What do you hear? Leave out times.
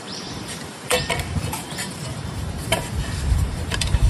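Thin metal panels of a folding camp wood stove clicking and clinking as they are unfolded and fitted together.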